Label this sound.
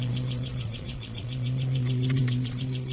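cricket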